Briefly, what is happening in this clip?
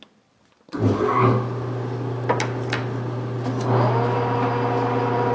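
Metal-lathe tooling being handled with scattered clinks and clicks.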